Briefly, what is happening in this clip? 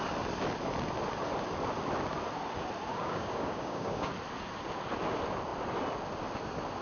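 Heavy surf from a storm-driven sea, rushing and breaking steadily, with wind buffeting the microphone.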